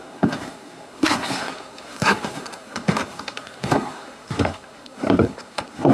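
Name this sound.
footsteps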